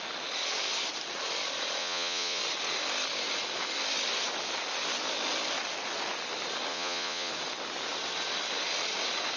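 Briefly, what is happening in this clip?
Dirt bike engine running while riding along a trail, mixed with a steady rush of wind and road noise on the helmet-mounted camera.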